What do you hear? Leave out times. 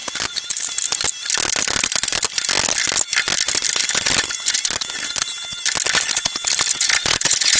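A fast, dense run of small clicks and taps from hand work on the shed's wooden wall, with no heavy low thuds.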